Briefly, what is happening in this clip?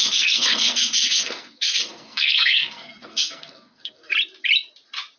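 Budgerigars chattering and squawking.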